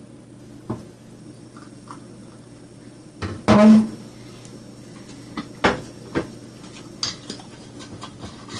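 A few light, separate clicks and knocks of a glass jug and drinking glass being handled, over a steady low electrical hum in a small quiet room; the hum is otherwise the main sound.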